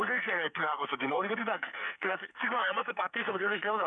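Speech only: radio-show hosts talking continuously.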